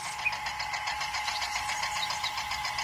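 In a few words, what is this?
toy tractor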